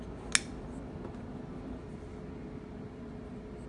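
A single sharp metallic click about half a second in: the Chris Reeve Sebenza 21 folding knife's blade swinging open and its titanium frame lock snapping into place. Otherwise faint room tone with a low steady hum.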